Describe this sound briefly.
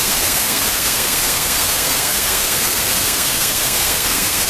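Steady, unbroken pink noise: a soft static hiss like a radio tuned between stations.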